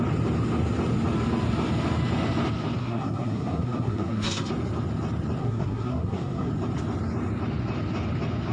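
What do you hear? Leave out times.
Diesel locomotive's engine running steadily, heard close up from the locomotive's side walkway, with a few faint clicks.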